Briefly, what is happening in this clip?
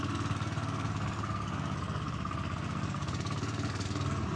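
Engine of a motorized outrigger boat running steadily under way, over the rush of water along the hull.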